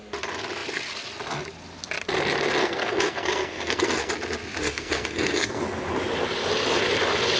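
Drift trikes' hard plastic rear wheels sliding and rolling over wet asphalt, a rough, continuous scraping hiss that grows louder about two seconds in.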